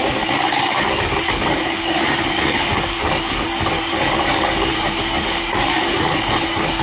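Electric hand whisk running steadily in cake batter, beating it smooth to get the lumps out. Its steady motor tone changes about five and a half seconds in, with a brief clatter.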